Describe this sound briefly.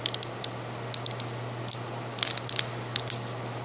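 Irregular small plastic clicks and creaks from the arm of a pair of Oakley Flak Jacket XLJ sunglasses being twisted at the hinge against the frame to unclip it.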